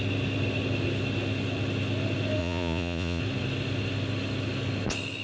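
A steady mechanical hum with a thin, constant high whine above it, with one sharp click about five seconds in.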